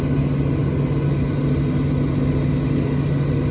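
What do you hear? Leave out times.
Cabin noise over the wing of a Boeing 737-800 on the ground, its CFM56-7B turbofans running steadily at idle: a low hum with a few faint, steady high tones above it.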